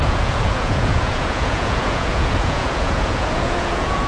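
Sea surf washing and breaking around a low wooden pier, a steady rushing, with wind rumbling on the microphone.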